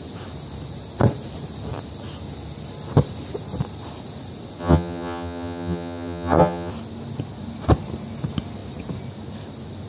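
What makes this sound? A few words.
punch needle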